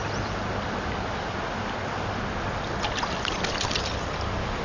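Creek water flowing steadily around the angler's legs. From about two and a half seconds in comes a flurry of small, sharp splashes and drips as a trout is handled in a landing net at the water's surface.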